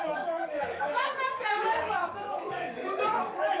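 Several people talking over one another in a room: lively group chatter.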